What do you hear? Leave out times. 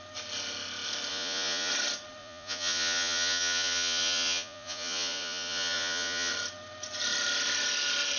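Charnwood W821 midi woodturning lathe running with a steady motor whine.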